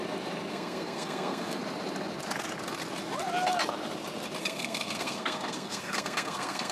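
Steady cabin noise of a Boeing 767-200 rolling down the runway just after touchdown, with scattered clicks and rattles and a brief voice about halfway through.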